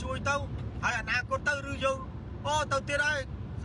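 A man talking inside a car cabin, over a steady low rumble of car noise.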